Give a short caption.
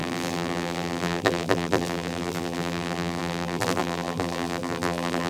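A cleaver striking a thick round wooden chopping block now and then as meat and greens are chopped.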